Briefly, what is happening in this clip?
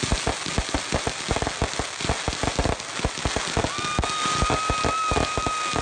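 Several Brothers High Falutin 500-gram firework cakes firing together: a dense, rapid crackle of crackling stars mixed with the thuds of shots launching.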